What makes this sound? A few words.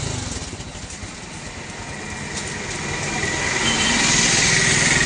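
motorcycle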